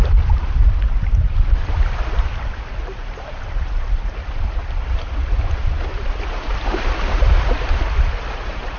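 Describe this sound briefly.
Sea waves washing onto a beach.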